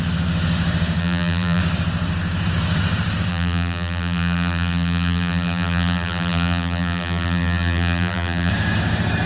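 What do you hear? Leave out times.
Grimme Varitron 270 self-propelled potato harvester at work, its diesel engine running steadily under load as it lifts potatoes.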